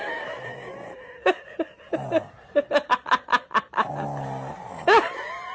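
A toddler imitating her father's snoring: a string of short throaty snore noises, with a quick run of them in the middle.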